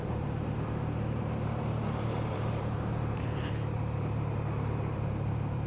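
Suzuki SFV650 Gladius's 645 cc V-twin engine running steadily as the motorcycle cruises down a street, under a haze of road and wind noise.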